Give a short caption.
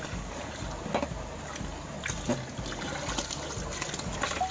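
Custard mix pouring in a thin stream into a large aluminium pot of milk while the milk is stirred. A few light knocks of the metal stirring rod against the pot come through the pouring.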